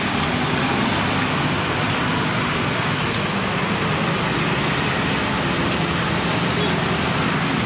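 Steady street traffic noise, with the wet scraping and mashing of a stone pestle grinding green chili sambal on a flat stone mortar (cobek).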